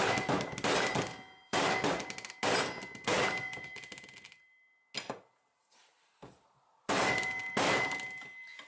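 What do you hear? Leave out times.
Mallet blows driving a Fel-Pro rear main seal into a 6.7 Cummins' cast aluminium rear seal housing, each strike ringing in the metal. The blows come in quick runs of several, with two short pauses in between, as the seal is worked in little by little around its edge.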